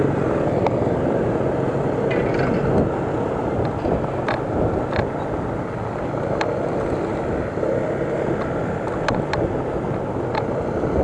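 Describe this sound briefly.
Wind rushing and buffeting over an action camera's microphone on a moving electric scooter, a dense rumble that rises and falls, with road noise and passing car and motorcycle traffic.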